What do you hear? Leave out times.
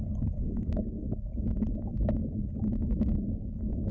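Underwater sound of a creek heard through a GoPro's waterproof housing: a dense, muffled low rumble of moving water with scattered small clicks and ticks.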